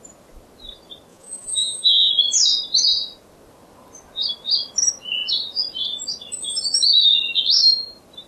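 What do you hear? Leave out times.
European robin singing.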